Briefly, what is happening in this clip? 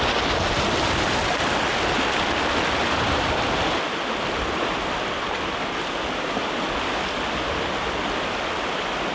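White water rushing through a river rapid: a loud, steady rush of water.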